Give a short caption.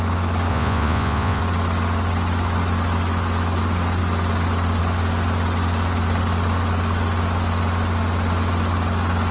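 Helicopter running steadily: a constant low drone that holds the same pitch and loudness throughout.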